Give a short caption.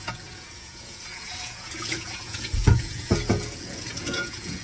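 Kitchen tap running and splashing onto a non-stick frying pan as it is rinsed in a stainless-steel sink, with a few knocks as the pan is moved about.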